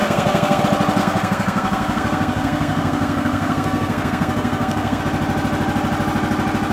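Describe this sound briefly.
Gas engine of a Woodland Mills HM130 Max portable band sawmill. It comes on suddenly, runs at a low idle.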